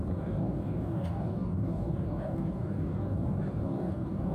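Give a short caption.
Steady cabin noise of a Boeing 737 jetliner in cruise: the jet engines and the airflow over the fuselage heard from a window seat as an even, low rumble that does not change.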